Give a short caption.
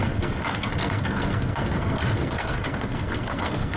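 Rain falling steadily, with many individual drops ticking sharply on a hard surface.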